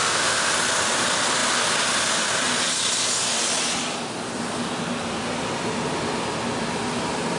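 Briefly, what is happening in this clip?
Muffin-pan cleaning machine running: a loud, steady rushing noise over a motor hum.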